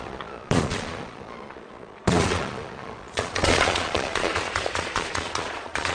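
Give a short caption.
Aerial firework shells bursting in a fireworks show: sharp booms one after another, with long stretches of dense crackling in between.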